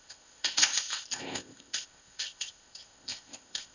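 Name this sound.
computer clicks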